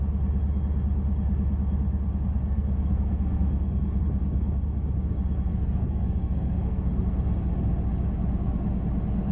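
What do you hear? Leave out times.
Freight train rolling past: a steady low diesel-locomotive rumble with the cars clattering along the rails.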